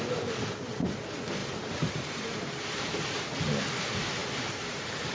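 Steady hiss-like room ambience with a single sharp knock about a second in.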